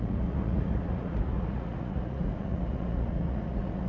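Steady wind rush over the microphone and the constant drone of a Suzuki GSX-R600 sportbike's engine cruising at an even, moderate pace.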